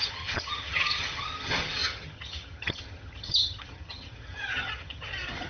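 Baby monkey sucking milk from a bottle: a few sharp smacking clicks and about four brief, very high squeaks.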